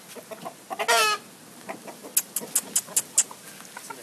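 Aseel gamecock giving one short, loud cluck about a second in, followed by a run of sharp clicks about halfway through.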